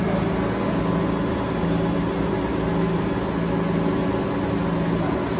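Steady hum of a powered-up Biglia B 750 CNC lathe, with a low tone that breaks off briefly about once a second.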